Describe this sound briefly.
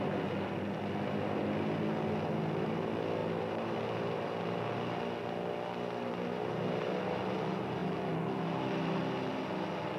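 Grumman F7F Tigercat's two radial piston engines running, a loud steady roar.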